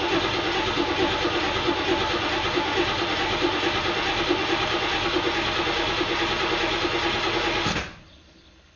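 Starter motor cranking a Pontiac Trans Am's V8 with no gas given, so the engine turns over without firing, to get oil circulating after months of storage. The cranking is steady and stops abruptly about seven and a half seconds in.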